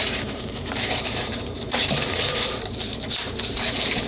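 Corrugated cardboard scraping and rustling as a strip of it is scored down the middle with a knife and handled, with irregular small crackles and taps.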